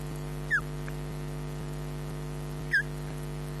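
A bird's short, high, downward-slurred whistled call, given three times, over a steady electrical hum.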